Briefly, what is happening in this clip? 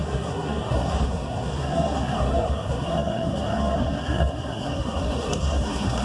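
Cabin of a 2019 BYD K9M battery-electric bus on the move: steady low road and tyre rumble, with a faint whine from its electric traction motors that shifts slowly in pitch.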